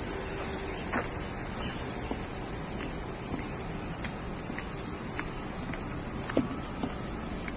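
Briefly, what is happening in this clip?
A dense insect chorus: one steady, high-pitched shrill that never breaks or changes, with a few faint taps beneath it.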